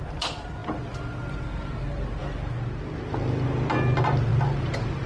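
A metal ladle clinking against a stainless steel pot twice, then a few seconds later a wok set down on a gas stove's pan support with a loud metal clank, a short ring and a few quick rattles, over a steady low hum.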